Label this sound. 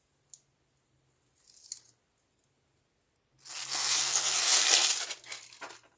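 wrapping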